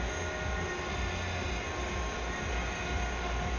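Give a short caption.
Manual Mazak lathe running, a steady low mechanical hum with a constant whine from its headstock gearing.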